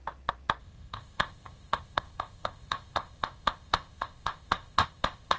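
Hammer rapidly tapping a brass tube set over an electric motor's shaft, driving the end bell down into place. The sharp metal taps come about four a second, with a brief pause about half a second in, and grow louder toward the end.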